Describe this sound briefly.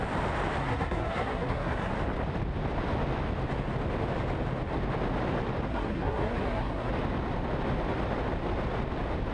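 Sportbike engine running at a steady cruising speed, mixed with heavy wind rushing over the microphone. The engine hum holds an even pitch throughout, with no revving or gear changes.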